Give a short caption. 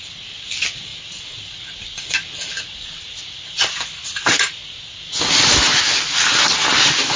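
A grey fabric bag rustling and crinkling in irregular bursts as hands lift it and rummage inside.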